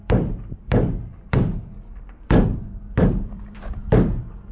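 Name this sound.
hammer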